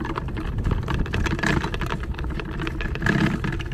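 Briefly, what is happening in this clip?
Ride noise of a bike-share bicycle rolling over a brick-paver path: a steady hum from the tyres and drivetrain with occasional rattling jolts.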